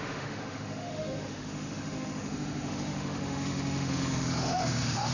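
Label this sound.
motorcycle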